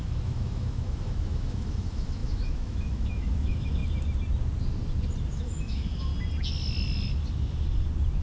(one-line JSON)
{"title": "Villeray—Saint-Michel—Parc-Extension, Montreal, QC, Canada - Parc Jarry", "date": "2022-05-20 10:03:00", "description": "Recorded with Usi Pro at Parc Jarry with Zoom F3", "latitude": "45.54", "longitude": "-73.63", "altitude": "51", "timezone": "America/Toronto"}